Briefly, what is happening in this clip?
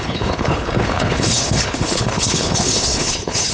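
Horses' hooves clattering at a gallop, with a horse whinnying.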